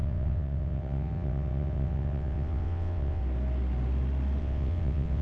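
Engine of a Gehl 540 compact wheel loader running as the loader drives with a load on its forks; the engine note steps up slightly about a second in.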